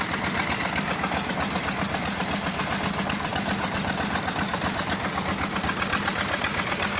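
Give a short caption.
Stationary single-cylinder diesel engine running steadily under load, belt-driving a concrete mixer and hoist.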